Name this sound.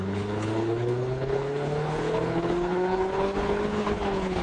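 car engine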